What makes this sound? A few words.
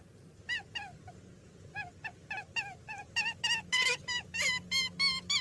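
cat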